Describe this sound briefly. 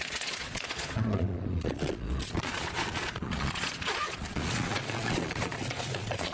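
Close-up handling sounds of packing: a dense, irregular run of clicks, taps and crinkles as plastic toiletry tubes, jars and pouches are handled and the fabric and mesh compartments of a soft suitcase are worked.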